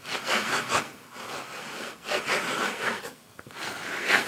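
Rubbing or scraping strokes in four short bursts, each about a second long, with a light tick near the end.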